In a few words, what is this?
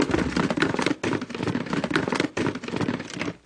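blocks in box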